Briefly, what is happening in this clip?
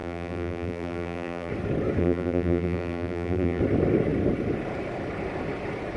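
Sulzer diesel engine of a Romanian 060-DA (LDE2100) diesel-electric locomotive running as it hauls a container freight train toward the listener.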